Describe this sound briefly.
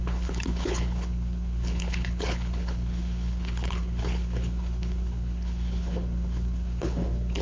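White slime being kneaded and squeezed by hand in a glass bowl, giving irregular sharp pops and crackles as trapped air pockets burst, over a steady low electrical hum.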